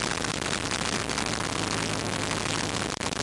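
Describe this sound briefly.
Piper PA-19 Cub's piston engine droning steadily over rushing air, heard from inside the cockpit on final approach to landing.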